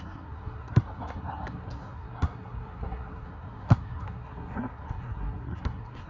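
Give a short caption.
Volleyball hit back and forth in a pepper drill.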